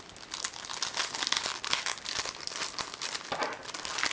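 Clear plastic bag crinkling and rustling as hands handle it and work it open around the phone case inside.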